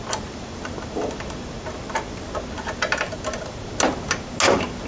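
Small brass parts of a model steam locomotive's cab clicking and tapping as the removable footplate floor section is slid and seated back in place, with two sharper clicks a little over three and a half seconds in, the second the loudest.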